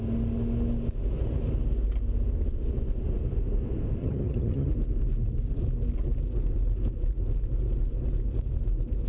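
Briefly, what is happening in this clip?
Audi RS4 B5's twin-turbo V6 driven hard, heard from inside the cabin over a heavy rumble of road and wind noise.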